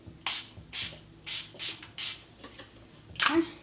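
Finger-pump bottle of Milani Make It Last setting spray misting a face: five quick hisses about half a second apart. A louder, short breathy sound follows near the end.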